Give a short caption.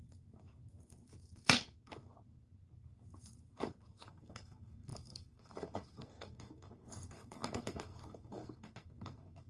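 A toy's cardboard box being worked open by hand: scattered tearing, crinkling and clicking of the packaging.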